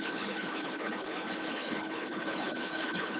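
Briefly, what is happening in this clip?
A woman's long, steady "sss" hiss breathed out through clenched teeth, a slow controlled exhale in a snake-breath exercise.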